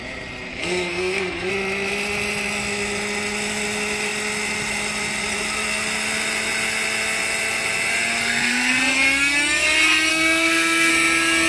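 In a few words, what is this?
RC helicopter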